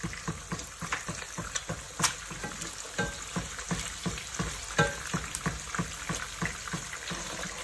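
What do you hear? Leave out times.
Eggs frying in hot oil left over from frying bacon: a steady sizzle full of quick pops and crackles. A slotted spatula moves and taps in the pan among the eggs.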